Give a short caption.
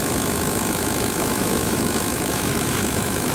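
Coleman CT200U minibike's 196cc single-cylinder engine, fitted with a 30 mm PWK carburetor jetted 125/41 and a pod air filter, running steadily under way, mixed with wind and road noise.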